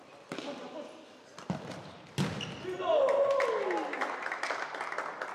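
Futsal ball struck on a hard indoor court, a few knocks and then a sharp hit about two seconds in, followed at once by players' loud shouts and cheering for the goal, with one yell falling in pitch.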